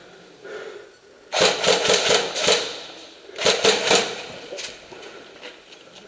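Airsoft guns firing two quick strings of shots: about six or seven in just over a second, then, after a short pause, about four more.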